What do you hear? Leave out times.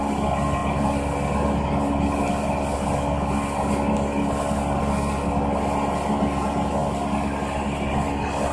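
Speedboat engine running steadily at high speed, with the rush of water from the wake.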